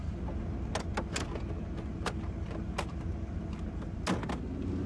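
Low steady hum of a car's cabin at rest, with a handful of sharp clicks and taps, the loudest just after four seconds in.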